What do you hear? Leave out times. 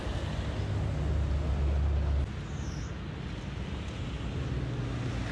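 Road traffic and a car engine running.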